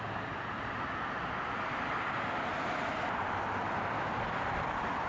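Steady hiss of road traffic, an even wash of tyre and engine noise with no single vehicle standing out.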